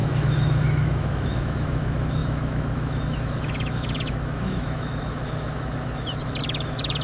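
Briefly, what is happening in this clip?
Birds calling again and again with short high chirps and quick downward whistles, over the steady low hum of an idling vehicle engine.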